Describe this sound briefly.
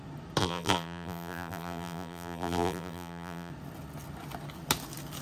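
Plastic shrink-wrap crinkling and crackling as fingers tear and peel it off a cardboard trading-card blaster box, with a few sharp crackles scattered through.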